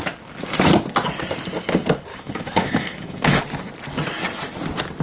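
Packing tape being ripped off a cardboard shipping box and the cardboard flaps torn and crumpled by hand, in irregular crackles and rips, with louder tears about half a second in and about three seconds in.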